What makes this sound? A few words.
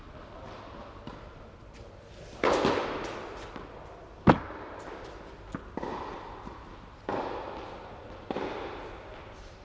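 tennis ball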